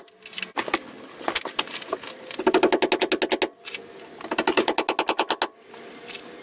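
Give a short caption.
Cordless drill-driver run in about six short bursts, each a fast rattling clatter over a steady motor tone.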